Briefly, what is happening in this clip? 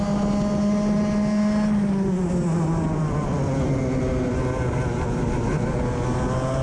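Racing kart engine heard from on board at race pace.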